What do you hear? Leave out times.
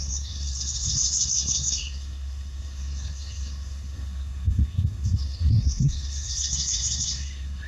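Birds calling in scrubland, the calls of Chinese francolins lured by a decoy speaker.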